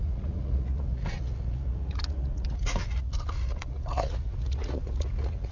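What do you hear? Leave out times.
Close-miked chewing and biting of fried rice and chicken, with a plastic fork scraping and tapping in a styrofoam takeout container: many short clicks and crunches over a steady low rumble.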